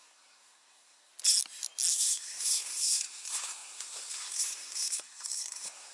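A hooked black bass thrashing at the surface: a run of water splashes, starting about one and a half seconds in.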